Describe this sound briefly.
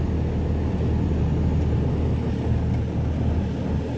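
Light propeller airplane heard from inside the cabin, its engine and propeller making a steady drone with a low hum under an even rushing hiss, as it descends to land.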